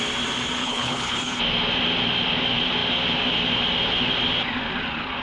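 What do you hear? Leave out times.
Homemade belt grinder running as a steel knife blank is ground against the abrasive belt.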